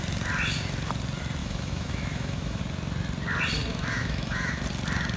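Crows cawing in a short run of calls, several about half a second apart, over a steady low background rumble.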